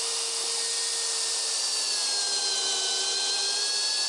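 Power drill running continuously under load, boring a bolt hole into a timber roof beam at a metal wall-anchor strap. It starts and stops abruptly, and its pitch sags slightly midway as the bit bites, then recovers.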